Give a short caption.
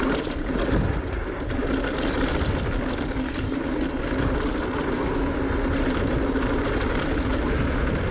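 Mountain bike descending a dirt trail at speed: a steady rush of wind on the microphone mixed with tyre noise and the bike's rattle over the ground.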